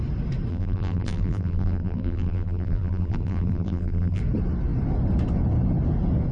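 Night thunderstorm ambience: a steady low rumble that swells a little about four and a half seconds in, with scattered sharp ticks.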